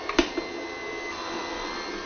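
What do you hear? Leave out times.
Hobart stand mixer motor running steadily on speed 1.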